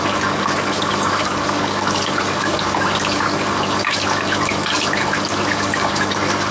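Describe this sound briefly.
Aquarium water trickling and bubbling, with frequent small drip-like splashes over a steady low hum, as from the tank's filter or pump running.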